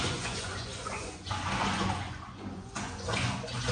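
Water swishing and splashing in a metal cooking pot as rice is washed by hand, in three stretches with short breaks between them.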